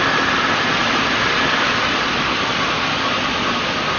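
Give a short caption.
Märklin H0 model train running past on the layout.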